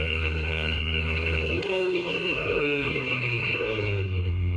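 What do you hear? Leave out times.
YCF 125cc single-cylinder four-stroke pit bike engine at full throttle on track, its pitch climbing through each gear and dropping back at every upshift.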